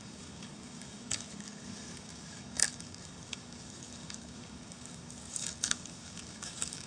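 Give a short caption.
Paper backing being picked up with a wooden stick and peeled off the sticky adhesive of a sand art board: irregular sharp crackles and paper crinkles.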